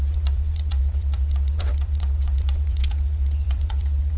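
Irregular light clicks and taps of a stylus on a tablet screen while handwriting, over a steady low electrical hum.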